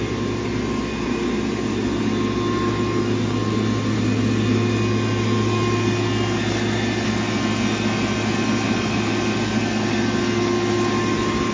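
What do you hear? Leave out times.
Steady mechanical hum from the powered-up Johnford DMC-2100H CNC bridge mill and its running auxiliary units, with a strong low drone and a few fixed tones above it.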